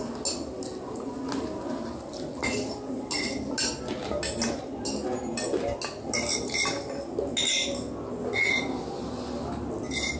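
Metal forks scraping and clinking against dinner plates, one of them a glass dish, in an irregular run of short clicks; a few clinks ring briefly, the loudest a little past halfway.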